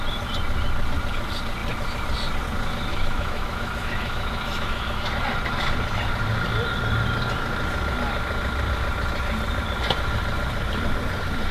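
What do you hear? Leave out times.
Safari game-drive vehicle's engine running steadily at low revs, a continuous low rumble, with a thin steady high tone over it.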